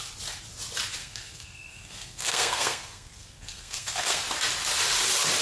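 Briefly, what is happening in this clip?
Rustling and crinkling of a netted bag and paper packing being handled and emptied into a plastic tub.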